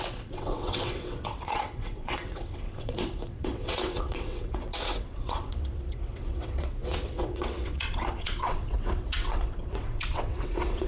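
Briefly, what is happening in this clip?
A person biting into and chewing crisp unripe green mango close to the microphone.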